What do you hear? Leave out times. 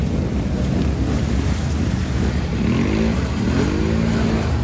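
ATV engines running and revving as the quads plough through a shallow creek, with water splashing around the tyres. The engine pitch rises and falls repeatedly.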